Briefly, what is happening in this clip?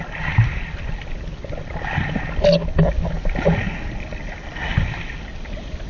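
Water sloshing and gurgling as heard through an underwater camera.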